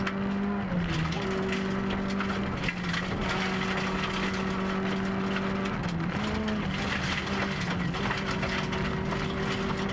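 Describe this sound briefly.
Rally car's engine heard from inside the cabin, held at high revs at stage speed on gravel, its pitch dropping briefly and jumping back a few times at gear changes and lifts. Gravel patters against the underside.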